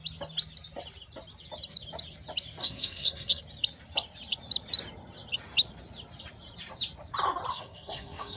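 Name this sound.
chick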